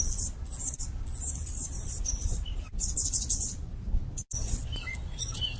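Short, high, thin chirps and twitters from Anna's hummingbirds, coming in small clusters over a faint low rumble, with a brief dropout about four seconds in.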